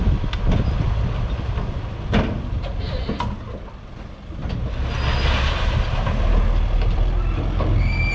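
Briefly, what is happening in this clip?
Mini bulldozer's engine running steadily.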